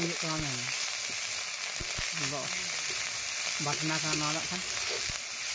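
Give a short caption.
Food sizzling in hot oil in an iron karahi, stirred and scraped with a metal spatula, a steady frying hiss. A person's voice rises and falls at several points over it.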